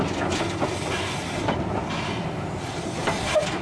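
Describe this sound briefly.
Steam locomotive K 92 running under steam, heard from just behind its tender: a dense, steady rumble and clatter of the engine and its wheels on the rails.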